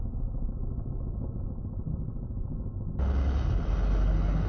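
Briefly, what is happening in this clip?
TIG welding arc on sheet steel, slowed down heavily along with the slow-motion picture, so its crackle comes out as a deep, muffled, continuous rumbling.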